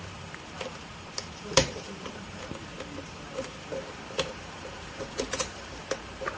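Metal pick tool clicking against the pins inside a brass mortise lock cylinder as a short hook works pin 5 under tension from a tension wrench: small irregular clicks, one louder click a little under two seconds in and a quick cluster near the end.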